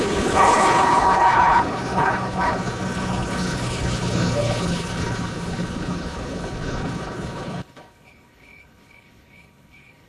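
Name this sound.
traffic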